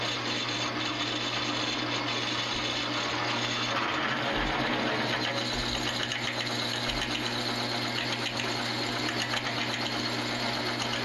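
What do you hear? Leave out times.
Light clicks and knocks as the aluminum hose adapter is lined up in the drill press vise.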